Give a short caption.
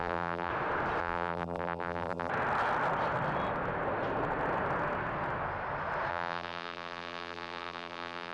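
Boeing 787-9 jet engines after touchdown.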